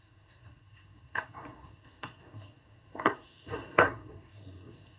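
Hands working brioche dough and almond-paste filling: a few soft, scattered taps and rustles as dough is pressed on the countertop and filling is pinched from a ceramic bowl, with a sharper click about four seconds in.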